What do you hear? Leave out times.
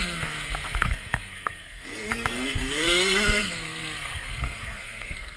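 Kawasaki KX youth two-stroke motocross bike engine revving hard.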